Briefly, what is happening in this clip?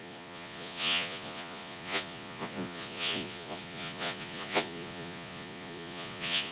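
Pages of a fabric sample book being turned and sheer drapery swatches handled.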